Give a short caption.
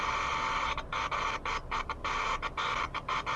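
Steady high buzzing hiss with faint whining tones, background noise on the recording, cutting out briefly many times.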